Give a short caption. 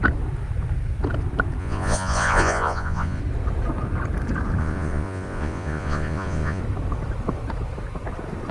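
Shallow seawater sloshing and gurgling around a camera held at and just under the surface, a steady low rumble with scattered small clicks.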